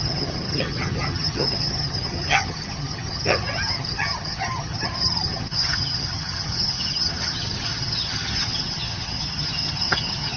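Steady chorus of crickets and other insects, a continuous high-pitched trill, with a few short chirps and calls and a low background rumble.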